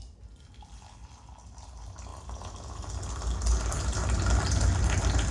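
Water poured from a metal kettle into a ceramic mug, a steady splashing stream that grows louder through the pour.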